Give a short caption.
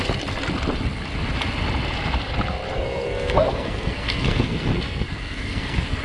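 Wind noise on the action camera's microphone as a full-suspension mountain bike rolls down a dirt singletrack. Many small knocks and rattles come from the bike and its tyres over the rough trail.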